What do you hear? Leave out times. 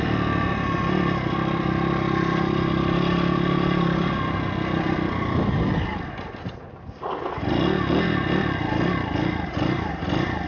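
Stomp pit bike's YX 160cc single-cylinder four-stroke engine running under way, its note rising and falling with the throttle several times.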